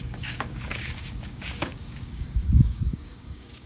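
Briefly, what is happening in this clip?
Insects chirping outdoors, a steady high-pitched pulsing.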